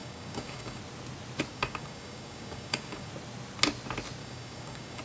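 Small, irregular clicks and taps of a plastic pry tool pressing a laptop's battery connector and its metal retaining piece into place, the sharpest click about four seconds in.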